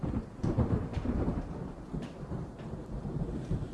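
Low rumbling noise with a few sharp clicks and crackles. It starts abruptly out of near silence.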